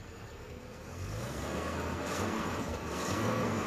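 1986 Alfa Romeo Spider Veloce's 2-litre twin-cam four-cylinder running just after a cold start, revved up and let back down twice, sounding real good.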